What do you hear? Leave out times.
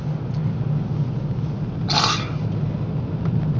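Steady low drone of a car's engine and tyres heard from inside the cabin while driving.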